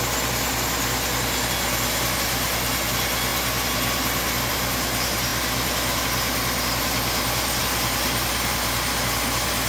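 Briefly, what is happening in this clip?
Large log band saw running steadily, an even, unbroken machine drone with no pauses.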